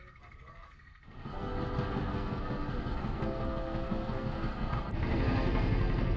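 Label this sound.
boat engine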